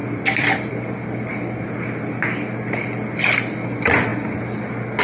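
Small handling clicks from a plastic lemon-juice bottle and a measuring spoon, with one sharper knock about four seconds in, over a steady low hum.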